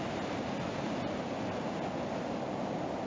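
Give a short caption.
Ocean surf washing steadily onto a sandy beach, a continuous rushing noise with no single wave standing out.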